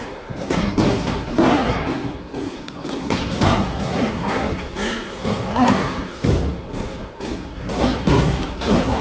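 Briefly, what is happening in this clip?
Muay Thai sparring.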